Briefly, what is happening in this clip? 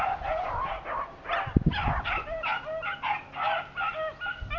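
A pack of beagles baying together in a continuous chorus of overlapping high calls, typical of rabbit hounds running a track.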